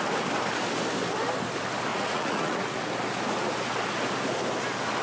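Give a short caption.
Sea surf washing onto a sandy beach.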